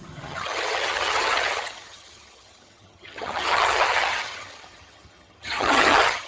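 Water washing in three surges like small waves, each swelling and falling away, the last one shorter and sharper.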